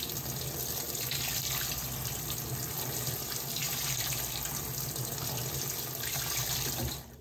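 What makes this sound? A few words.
washing machine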